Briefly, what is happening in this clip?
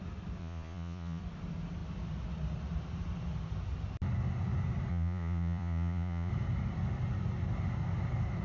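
Inside a DART light-rail car running at speed: a steady low rumble of the wheels on the track and the car in motion.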